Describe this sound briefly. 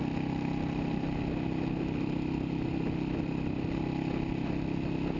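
Yamaha V Star 650 Custom's V-twin engine running steadily at highway cruising speed, heard close up from the handlebars, with wind and road noise over it.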